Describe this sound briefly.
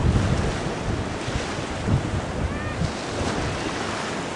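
Small surf washing up a sandy beach, each wash swelling and fading, with wind buffeting the microphone.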